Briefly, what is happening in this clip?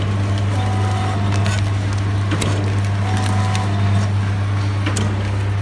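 Automatic coffee powder sachet filling and packing machine running with a steady low hum and sharp mechanical clicks at uneven intervals, as its sealing and cutting cycle turns out stick sachets.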